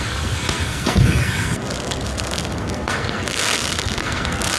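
Consumer aerial firework (multi-shot cake) firing shots into the air: sharp pops a second or more apart, the loudest with a low thump about a second in, and a spell of hissing crackle in the second half.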